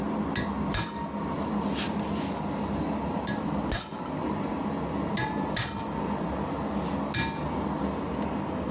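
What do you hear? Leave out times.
Hammer blows on a steel punch driven into red-hot steel on an anvil.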